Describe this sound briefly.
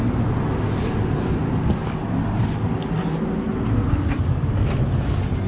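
Steady rumble of road traffic, with a few light footsteps on pavement.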